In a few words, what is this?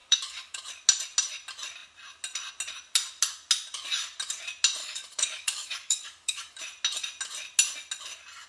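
walnuts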